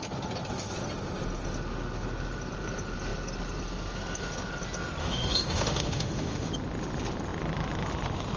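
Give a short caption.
Road traffic: small-engined motorcycles and auto-rickshaws, with cars, running and passing steadily.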